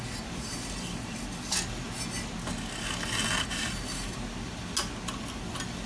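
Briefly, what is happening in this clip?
Small clicks, taps and scrapes of a circuit board being handled and fitted into a metal amplifier chassis.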